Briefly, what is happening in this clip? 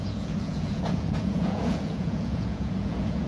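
Steady low mechanical rumble.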